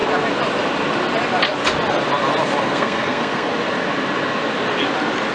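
Steady running noise heard inside an R160A subway car, with passengers chatting in the background. A couple of sharp clicks about one and a half seconds in.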